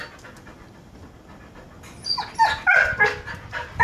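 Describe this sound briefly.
Siberian husky vocalizing in four bouts of pitched, wavering calls with short breaks between them.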